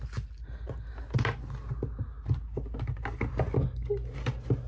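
Hands handling a plastic album case and the paper items inside it: a run of small clicks, taps and rustles, with the sharpest knocks about one and a half and about four seconds in.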